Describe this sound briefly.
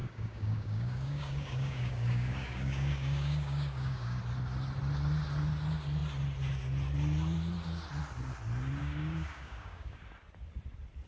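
BMW Z4 2.5si's straight-six engine revving up and down as the car drifts in circles on snow, its pitch climbing and falling with the throttle over and over.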